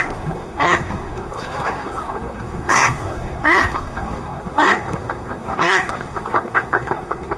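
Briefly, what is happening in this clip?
Duck quacking.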